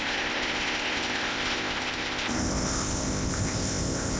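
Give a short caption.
Aggregate washing plant running.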